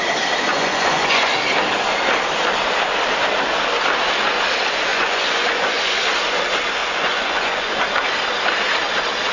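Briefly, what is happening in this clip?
Narrow-gauge railway carriage wheels rolling on the rails.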